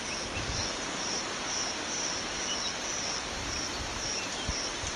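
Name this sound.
insect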